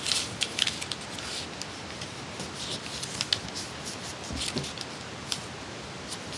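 Origami paper being folded and creased by hand: scattered short, light crinkles and rustles of the paper, over a steady faint hiss.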